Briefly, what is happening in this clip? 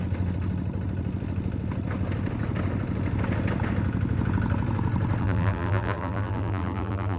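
Single-cylinder diesel engine of a two-wheel walking tractor hauling a trailer, running steadily at working speed.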